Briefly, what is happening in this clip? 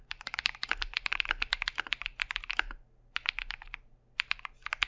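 Typing on a Monsgeek M2 aluminium mechanical keyboard fitted with Akko V3 Cream Blue tactile switches: fast runs of keystrokes broken by short pauses.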